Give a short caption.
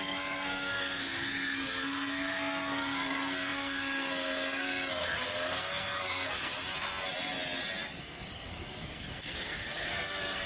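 Handheld angle grinder cutting into a steel countertop: a loud, high whine over a hiss of metal being cut.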